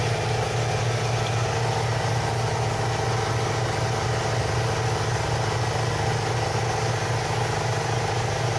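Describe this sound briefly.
An engine aboard a fishing boat running steadily: a constant low drone that holds the same pitch and level throughout.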